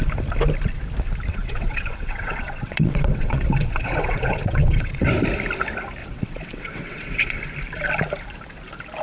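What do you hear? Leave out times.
Water sloshing and gurgling around a GoPro camera carried by a swimmer, heard through its waterproof housing.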